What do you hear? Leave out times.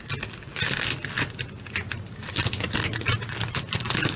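Clear plastic packaging bags crinkling and crackling as they are handled and opened, in an irregular run of sharp crackles with short pauses between.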